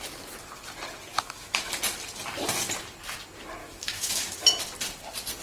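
A young red-nose pit bull sniffing and nosing at an iguana on loose rubble, with scattered scuffs and small clicks from paws and debris. A brief high squeak comes about four and a half seconds in.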